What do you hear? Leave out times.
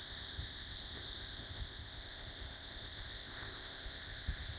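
A steady, high chorus of insects in summer vegetation, with a low rumble underneath.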